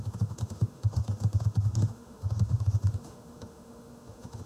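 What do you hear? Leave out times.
Typing on a computer keyboard: rapid keystrokes in several quick runs.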